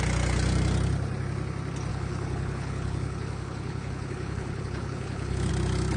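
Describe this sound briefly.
Farm tractor's diesel engine running under load while it pulls a tine cultivator through tilled soil, its pitch rising and falling as the throttle changes.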